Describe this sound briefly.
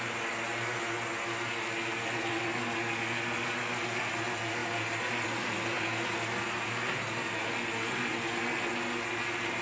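Mortar spraying machine running steadily, a motor hum under the hiss of compressed air blasting mortar from the spray gun onto a wall.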